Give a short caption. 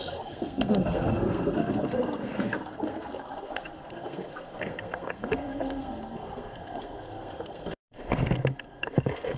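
Scuba diver breathing through a regulator underwater.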